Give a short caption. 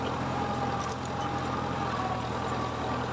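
T-40 tractor's air-cooled diesel engine running steadily while pulling a three-disc plough.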